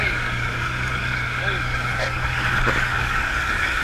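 Side-by-side UTV engine running with a steady low drone while the vehicle sits buried in deep mud, along with wind noise on the mounted camera's microphone.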